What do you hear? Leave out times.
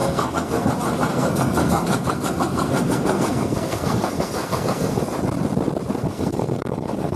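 Peppercorn A1 Pacific steam locomotive 60163 Tornado running along the line, heard from the footplate: a steady rush of exhaust, motion and rail noise mixed with wind.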